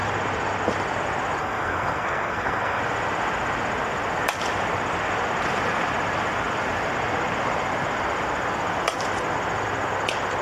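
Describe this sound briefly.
Fastpitch softball bat hitting softballs off a tee and from soft toss.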